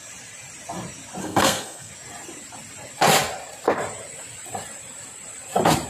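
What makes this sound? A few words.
tool strikes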